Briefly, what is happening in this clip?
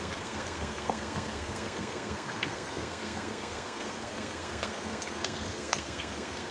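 Minced-meat koftas deep-frying in medium-hot oil in a kadhai.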